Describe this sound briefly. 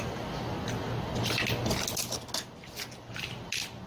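Small metal clicks and clinks as a chainsaw carburetor and small tools are handled on a workbench during disassembly.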